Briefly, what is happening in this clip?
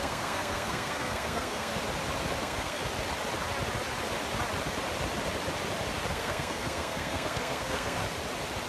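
Excavator engine and hydraulics running steadily under load while the hydraulic demolition shear works scrap steel.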